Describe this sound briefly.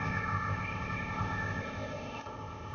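Road traffic passing.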